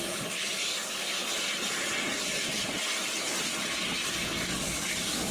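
Eureka & Palisade No. 4, an 1875 4-4-0 steam locomotive, passing close by with a steady rushing hiss of steam.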